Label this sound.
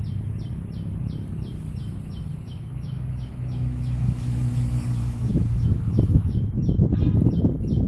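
chirping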